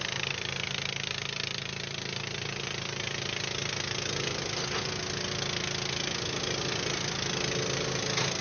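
Off-road buggy engine running steadily under way, with a steady rushing noise over it and a single knock or rattle about eight seconds in.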